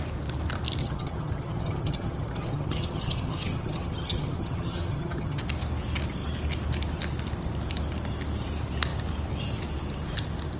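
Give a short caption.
Parson Russell Terrier puppy chewing a brussels sprout: faint, scattered crunches and clicks over a low, steady hum.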